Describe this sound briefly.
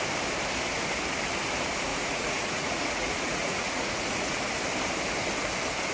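Waterfall rushing steadily: an even, unbroken sound of water falling onto rocks.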